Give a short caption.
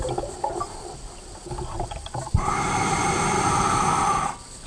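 Underwater sound of a scuba diver breathing through a regulator: small clicks and a low water murmur.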